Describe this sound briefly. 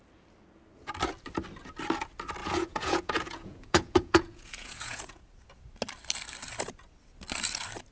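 A long run of knocks and scrapes as plaster is picked and broken off a wall.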